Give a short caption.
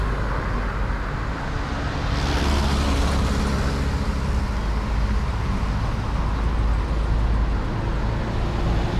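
Road traffic going by on a two-lane road: a steady low rumble of passing cars.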